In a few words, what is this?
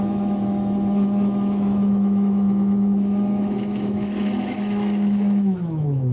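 toy train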